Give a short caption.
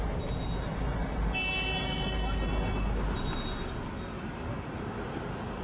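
Car driving slowly, heard from inside the cabin as a steady low road and engine rumble.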